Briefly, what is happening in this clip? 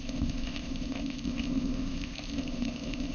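Muffled underwater sound from a submerged camera: a low, steady hum that swells and fades with water movement.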